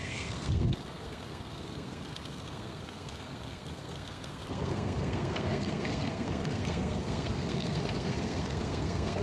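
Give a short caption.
Brook trout fillets sizzling in oil in a frying pan on a camp stove, a steady hiss.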